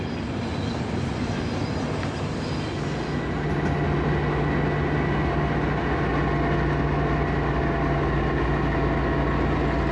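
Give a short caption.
DB class 234 'Ludmilla' diesel locomotive hauling a passenger train, its engine running steadily and growing louder as it approaches.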